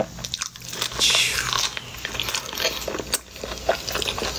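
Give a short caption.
A person chewing an overstuffed mouthful of burrito, with many small wet mouth clicks.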